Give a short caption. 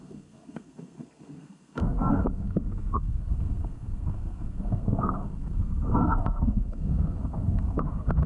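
Water splashing at the side of the boat as a big northern pike is released by hand.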